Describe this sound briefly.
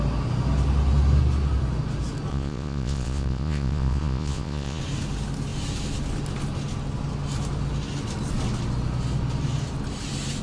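Interior noise of a city bus on the move.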